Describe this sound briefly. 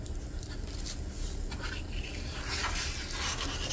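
A large page of an old hardbound yearbook being turned by gloved hands.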